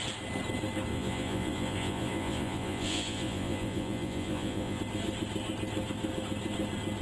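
An engine runs steadily with a fast, even pulsing beat, and two short hisses sound about a quarter second and two and a half seconds in.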